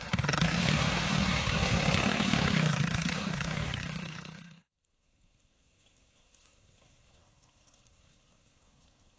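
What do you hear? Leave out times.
Trail motorcycle engine revving unevenly at low speed over rocks, its pitch rising and falling.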